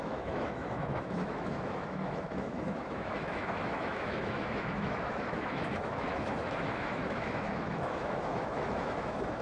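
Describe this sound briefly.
Honda CB150R motorcycle running at road speed.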